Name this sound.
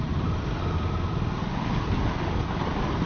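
motorcycle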